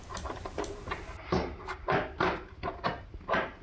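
Irregular knocks and clicks of a motor controller being pushed and slid into its plastic mounting adapter, a quick run of them from a little before halfway to near the end.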